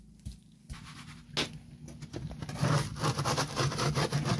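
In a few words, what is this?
bread peel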